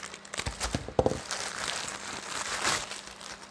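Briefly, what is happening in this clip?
White plastic courier mailer bag crinkling and rustling as it is cut open with scissors and handled.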